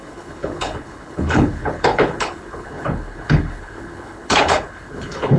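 A dozen or so sharp knocks and clunks in a small room, irregular and in short clusters, with the sound of a door or drawers being handled.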